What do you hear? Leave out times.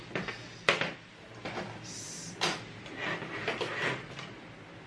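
The hard plastic paper tray of a thermal printer being fitted together by hand: plastic parts knocking, scraping and clicking as they are handled and snapped into place.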